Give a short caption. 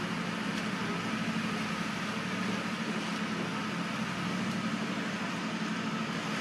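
Steady drone of the Max Mols catamaran ferry's engines and machinery, with several steady hum tones and no break.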